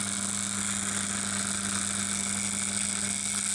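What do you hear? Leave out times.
Märklin H0 model trains running on metal M-track: a steady whir of small motors and gears and wheels on the rails, over a steady low hum.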